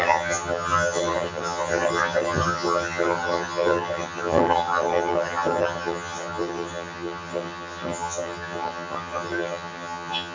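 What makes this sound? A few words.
rain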